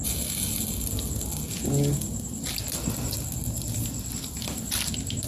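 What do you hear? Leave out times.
Small wood cooking fire under a pot, crackling faintly with a few sharp pops.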